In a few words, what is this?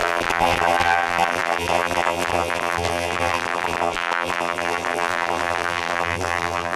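crowd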